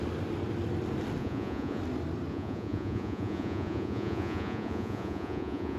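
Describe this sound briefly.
A pack of BriSCA F1 stock cars racing round the oval, their V8 engines running flat out together in a loud, unbroken blare.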